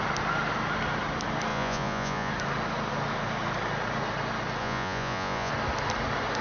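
Steady outdoor background noise on an old camcorder recording: an even hiss with a low hum underneath and a few faint ticks, no distinct event.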